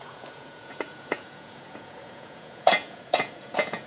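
Small battery-powered 5-volt blower fan on a wood-gas camping stove running with a faint steady hum. About a second in there are two light clicks, and near the end three louder sharp knocks, each about half a second apart.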